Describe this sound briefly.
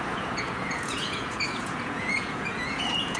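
Rainbow lorikeets chattering in many short, quick chirps and twitters, with a few sharp clicks among them.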